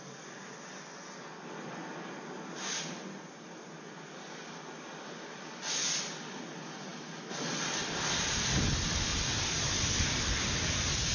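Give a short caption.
Oxy-fuel cutting torch hissing on steel.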